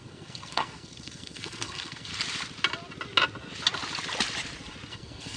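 Shallow water sloshing and splashing as a basin is moved and handled in the water, with a few sharp splashes or knocks about 0.5, 2.5, 3.2 and 4.2 seconds in, over a steady low background rumble.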